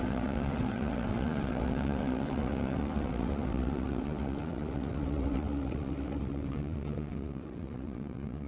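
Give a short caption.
The diesel engine of a 2009 Peterbilt 335 dump truck runs as the truck drives off.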